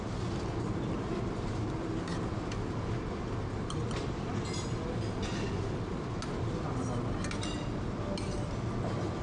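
Buffet dining-room bustle: a steady background murmur with scattered light clinks of metal serving utensils against pans and plates, about a dozen over the stretch.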